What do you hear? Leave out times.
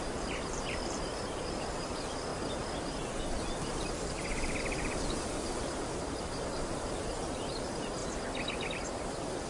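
Wind blowing across a field of green barley, gusting now and then, with a steady high-pitched insect trill and scattered short bird chirps.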